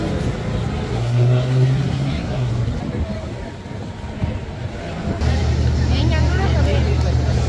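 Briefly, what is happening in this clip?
Busy street ambience.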